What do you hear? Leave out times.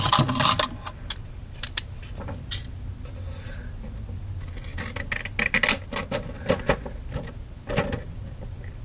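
Paper being worked by hand.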